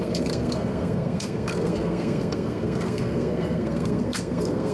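Fast-food eating sounds: scattered short clicks and crinkles over a steady low rumble.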